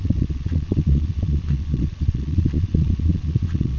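Long roll of thunder: a low, rolling rumble.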